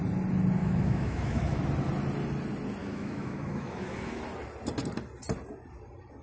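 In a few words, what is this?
vehicle engine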